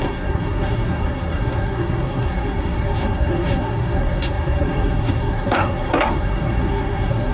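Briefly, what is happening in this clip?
Steady low rumble of running machinery.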